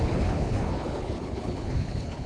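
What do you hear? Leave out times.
Husqvarna Svartpilen 401's single-cylinder engine.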